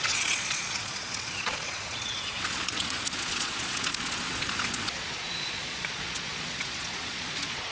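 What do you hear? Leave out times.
Fire crackling, with many irregular sharp pops over a soft hiss.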